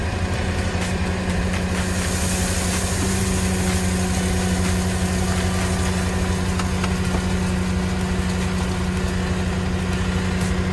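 Site dumper engine running steadily while its hydraulics raise and swing the loaded skip. From about three seconds in the engine note strengthens as it takes the hydraulic load.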